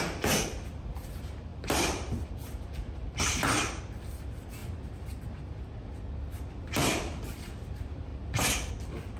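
Punches landing on boxing focus mitts: about six sharp smacks at uneven spacing, two of them in quick succession about three and a half seconds in.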